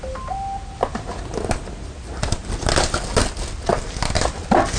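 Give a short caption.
Clear plastic shrink wrap being torn and crumpled off a sealed box of 2017 Panini Chronicles baseball cards.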